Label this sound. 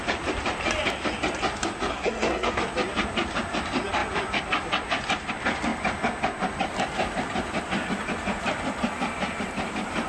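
steam train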